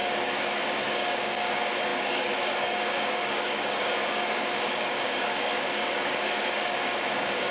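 DC TIG welding arc from an ESAB ET 200i inverter burning on a brass workpiece, a steady hiss with a faint steady whine. The foot pedal holds the current at roughly 90 to 118 amps.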